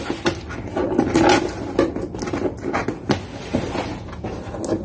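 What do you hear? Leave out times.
Packing tape on a cardboard box being scratched at with fingernails and peeled off by hand, with scraping, rustling and knocks as the cardboard is handled.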